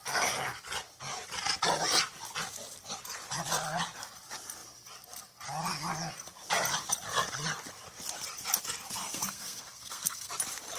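Two Rottweilers play-fighting, growling in repeated short bursts, then quieter as they break off into a chase near the end.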